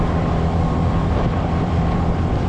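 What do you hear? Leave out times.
Outboard motor on an inflatable boat running at a steady speed, with water and wind noise from the boat moving across the lake.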